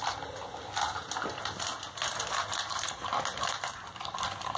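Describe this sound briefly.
Basset hound eating dry kibble from a stainless steel bowl: a continual run of irregular crunches and clicks as the pieces are chewed and knocked against the metal.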